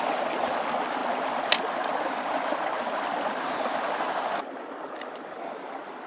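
Steady rushing of running creek water, with one sharp click about one and a half seconds in. The rushing drops off abruptly about two-thirds of the way through.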